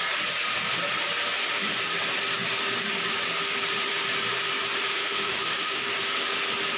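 Electric drain-cleaning machine (drain auger) running steadily as its spinning cable is fed into a clogged floor drain to clear the blockage: an even motor noise with a faint steady whine.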